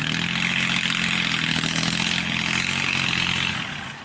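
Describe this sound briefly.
Kubota L3608 tractor's three-cylinder diesel engine, through a loud aftermarket racing exhaust, working hard as it pushes soil. The engine note rises and falls several times, with a few brief sharp drops.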